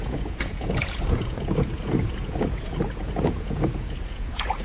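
A hooked bass thrashing at the surface beside a kayak: irregular short splashes and water sloshing, a few sharper splashes near the end.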